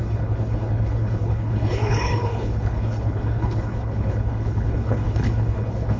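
A cat meows once, a short call that rises and then falls in pitch about two seconds in, over a steady low hum. A few faint clicks follow near the end.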